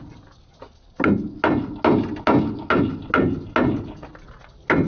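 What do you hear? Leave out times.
Hammer driving nails into wooden floor joists, toenailing them in place.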